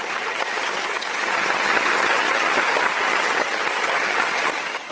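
Audience applauding. The clapping swells over the first couple of seconds and dies away near the end.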